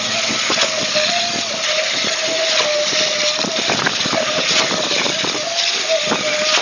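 Wet ready-mix concrete pouring from a concrete pump hose onto a rebar roof slab, with shovels scraping and slapping the concrete in short irregular strokes. A steady mechanical whine from the pump runs underneath.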